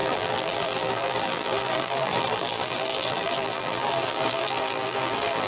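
Tractor engine running steadily under load, with the rushing, scraping noise of a rotating-disc verge cutter slicing soil and turf from the road edge and carrying it up a conveyor.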